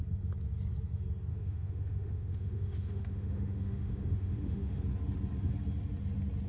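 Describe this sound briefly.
Pickup truck engine idling with a steady low rumble, unchanged throughout.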